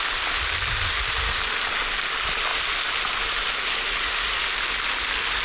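Steady hiss of splashing water from a lake fountain's spray.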